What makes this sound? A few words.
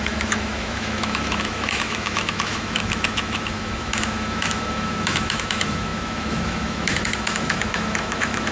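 keyboard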